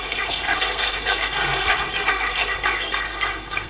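Audience applauding faintly, a dense patter of claps that dies away near the end.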